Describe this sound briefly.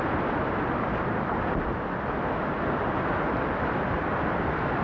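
Whitewater river rapids rushing steadily.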